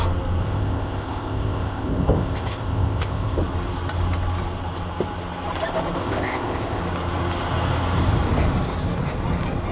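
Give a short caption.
Steady low hum of a chairlift's top-terminal machinery as the chair comes in and the rider unloads, with scattered clicks and scrapes of skis on snow.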